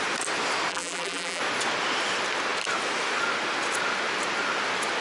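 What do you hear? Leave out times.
Steady outdoor background hiss.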